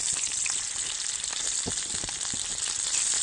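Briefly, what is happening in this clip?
Food sizzling as it fries in a hot pan, with scattered pops and crackles.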